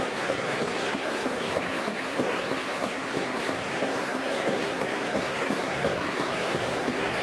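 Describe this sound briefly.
Audience applause that breaks out as the last piano chord ends and keeps up at an even level.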